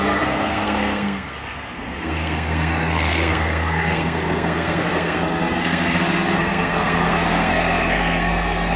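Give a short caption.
Heavy dump trucks' diesel engines pulling loaded up a steep grade, a steady deep engine note under load.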